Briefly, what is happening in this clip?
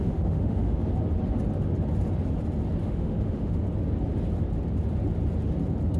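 Road and engine noise inside the cabin of a moving 2018 Dodge Grand Caravan minivan.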